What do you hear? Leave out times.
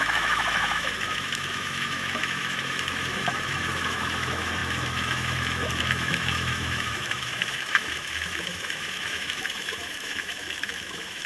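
Underwater ambience picked up by a camera in its housing: a steady watery hiss sprinkled with faint clicks.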